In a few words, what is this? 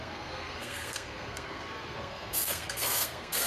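spray can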